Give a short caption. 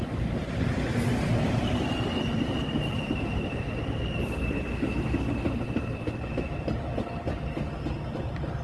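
Metra bilevel commuter cars rolling past along the platform, a steady loud rumble of steel wheels on rail.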